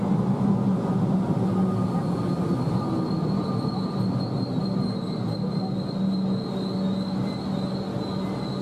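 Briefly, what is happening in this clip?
Electric suburban train pulling into an underground station platform and slowing to a stop, with a steady motor hum.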